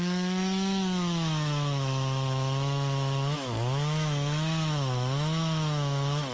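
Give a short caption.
Stihl chainsaw cutting through the trunk of an anjili tree.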